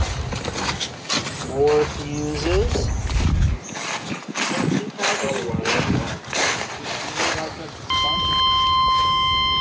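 A 1994 Chevy 3500 pickup's dashboard warning chime starts beeping about eight seconds in, a steady high tone: the sign that the battery is connected and the truck's electrics have power again. Before it, brief voices and handling noises.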